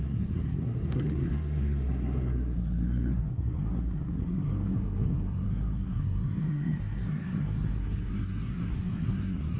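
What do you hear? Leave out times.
Motocross dirt bike engines running under race throttle, with engine pitch rising and falling as the bikes rev.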